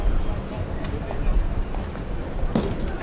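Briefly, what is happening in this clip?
Street ambience on a pedestrian street: a murmur of passers-by talking.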